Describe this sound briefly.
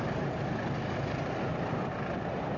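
A pair of British Rail Class 20 diesel locomotives, each with an English Electric 8SVT V8 engine, passing close by under power.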